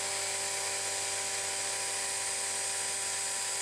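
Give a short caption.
Small CNC milling machine running a cut in 6061 aluminium soft jaws: a steady hiss from the mist coolant nozzles over the spindle and machine whine.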